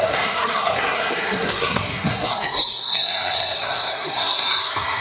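Basketball game sound in an echoing gym: voices calling out over each other and a ball bouncing on the hardwood floor. A high, steady tone comes in about halfway through and holds for a couple of seconds.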